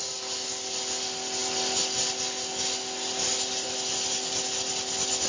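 1,800-watt electric high-pressure washer running flat out: a steady motor-and-pump hum under the loud hiss of the water jet as it blasts a hole through a thick styrofoam block.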